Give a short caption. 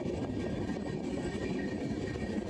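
Passenger train running along the track: a steady, loud rumble of the coach and its wheels on the rails, with a faint clatter.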